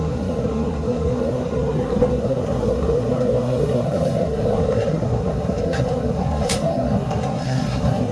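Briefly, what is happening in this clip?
Sydney Trains Waratah B-set electric train running, heard inside the carriage: a steady low rumble from the wheels and track under a whine from the traction motors that rises slowly in pitch as the train gathers speed.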